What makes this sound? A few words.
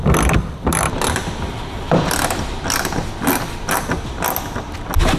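ratchet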